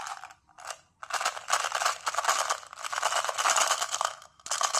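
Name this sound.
candy box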